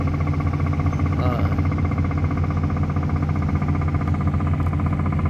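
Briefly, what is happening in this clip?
Boat's diesel engine running steadily at cruising speed: a low, even drone.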